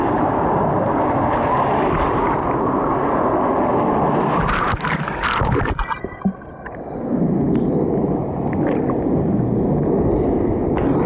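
Fast-moving wave-river water churning and sloshing right against the microphone. About four and a half seconds in, splashes crackle over it, then the sound drops and goes dull for a second or so before the rushing water comes back.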